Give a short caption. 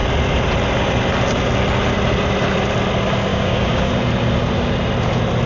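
Cummins ISX15 diesel in an International ProStar semi tractor idling steadily, with gusts of wind buffeting the microphone now and then.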